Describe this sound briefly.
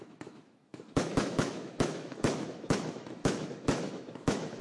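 A Worlds Toughest Fireworks 'Shocking!' firework cake (multi-shot battery) firing shot after shot. It starts with a few softer pops.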